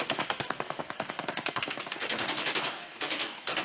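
Rapid automatic gunfire, a machine gun or assault rifle firing one long sustained burst for about three seconds, then two short bursts near the end.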